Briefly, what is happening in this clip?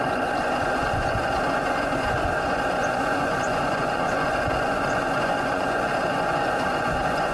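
Steady mechanical hum made of several even tones.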